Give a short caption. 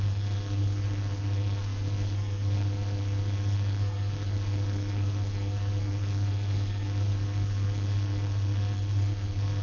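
A steady low electrical hum with a hiss over it, unchanging.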